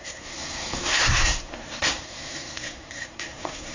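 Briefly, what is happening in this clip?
Pencil scratching across a pine board in short sketching and tracing strokes, with small clicks and a few louder knocks as the board and tools are handled.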